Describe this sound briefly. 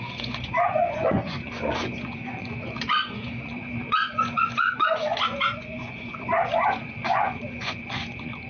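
A dog whining and yipping in short bursts several times, over close mouth sounds of chicken meat being sucked and chewed off the bone. A steady high-pitched tone and a low hum run underneath.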